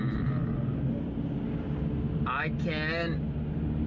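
Car engine idling, a steady low hum heard from inside the cabin. A man's voice makes two brief wordless sounds, one right at the start and one a little before the end.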